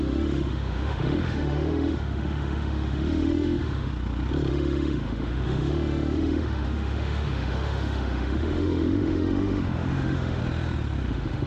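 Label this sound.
dirt bike engine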